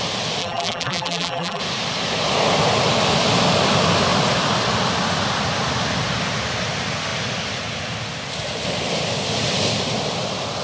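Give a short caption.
Sea waves breaking and washing over a pebble beach in a steady rush, swelling with each wave.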